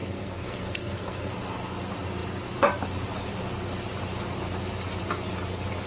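Metal ladle stirring a pot of simmering soup in an aluminium pressure-cooker pot, with one sharp clink of the ladle against the pot about three seconds in and a few lighter taps. A steady low hum runs underneath.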